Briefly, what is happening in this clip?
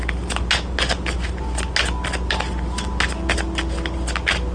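A deck of tarot cards being shuffled by hand: an irregular run of crisp snaps and taps as the cards slide and strike together.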